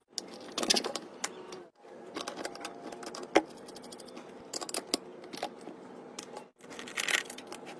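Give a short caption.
Metal fan motor parts and hand tools clinking, tapping and scraping as the motor is handled and taken apart on a workbench: scattered sharp clicks and knocks, with a few abrupt breaks in the sound.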